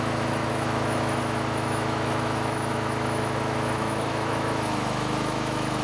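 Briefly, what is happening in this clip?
Small single-cylinder lawn mower engine running steadily at speed, warmed up to operating temperature.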